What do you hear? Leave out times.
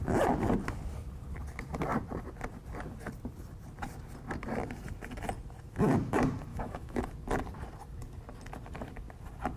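Zipper on a Bestop fabric sport bar sleeve being zipped closed from the bottom up in a series of short pulls, with scrapes and clicks of the fabric and slider between them.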